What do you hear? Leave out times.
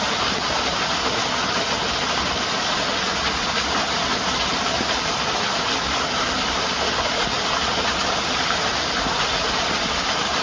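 A loud, steady hiss, even and unchanging, with no distinct calls or knocks.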